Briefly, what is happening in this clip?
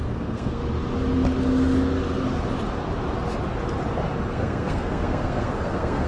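Steady low rumble of wind and road noise on a chest-mounted camera riding an electric scooter.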